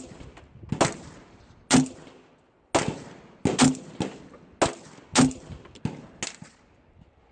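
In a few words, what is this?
pistol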